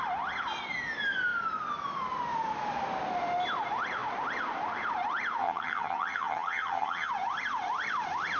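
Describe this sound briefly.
Police vehicle sirens switching between a fast yelp and slow rising-and-falling wail sweeps.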